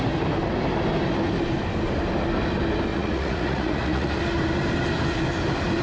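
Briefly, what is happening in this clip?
Freight cars of a long mixed freight train rolling past close by: steady, loud rumble and clickety-clack of steel wheels over the rail.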